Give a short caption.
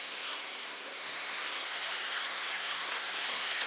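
Small woodland stream splashing down over mossy boulders.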